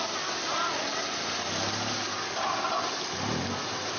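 Gas wok burner flaring under a red-hot wok, a steady rushing hiss, with faint voices in the background.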